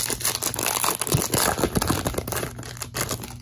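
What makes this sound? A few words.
card pack wrapper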